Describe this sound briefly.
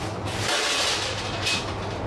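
Small loose steel screws and nuts clinking and clattering on the trolley's thin sheet-metal tray as they are tipped out of their packet and pushed about by hand, in a string of separate sharp clinks.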